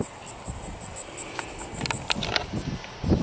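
An insect chirping in a fast, steady train of high pulses, about five a second, that fades away near the end. Under it are wind buffeting on the microphone and a brief voice.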